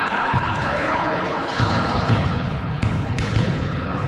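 A volleyball bouncing a few times on a gym floor, sharp knocks about half a second apart, with voices in the hall.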